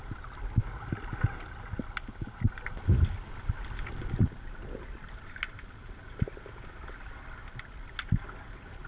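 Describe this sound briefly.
Underwater audio through a camera's waterproof housing.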